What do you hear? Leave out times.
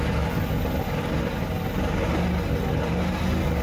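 Outboard motor running hard in gear.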